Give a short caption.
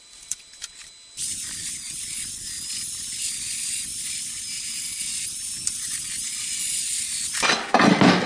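Rotary tool with a wire-brush bit scrubbing the steel stub axle of a BMW E30 front strut.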